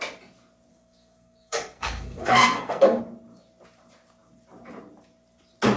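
A bite into a Japanese melon eaten with its skin on, followed by chewing, loudest about two seconds in, with a few small handling knocks around it.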